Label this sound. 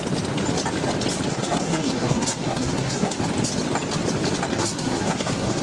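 diesel engine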